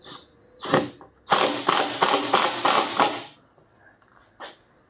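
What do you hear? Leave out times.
Hand work on an LED strip light screwed to a camper's aluminium skin.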